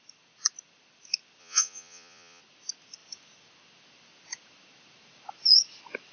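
Computer keyboard keys clicking in short, irregular runs of taps as text is typed, faint, with a slightly fuller click a little before the end.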